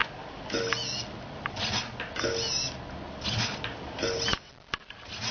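Small hobby servo whirring in short, high, whiny bursts, about one a second, as it swings its arm to tilt the wire track of a spinning gyro wheel toy. The cycle is set to about a one-second delay, at which the wheel keeps running in sync.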